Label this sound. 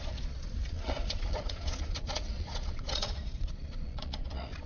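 brake caliper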